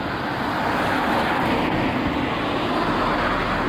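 City traffic noise: a vehicle passing, its sound swelling to a peak about one and a half seconds in and then slowly fading.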